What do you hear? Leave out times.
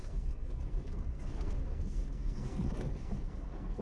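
Jeep driving slowly over a rough, rocky dirt trail, heard from inside the cab: a steady low engine and tyre rumble with scattered knocks and rattles as it rolls over the uneven ground.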